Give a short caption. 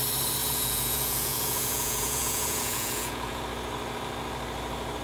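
Work Sharp Ken Onion Elite belt knife sharpener running at low speed while a chef's knife is reprofiled on its abrasive belt.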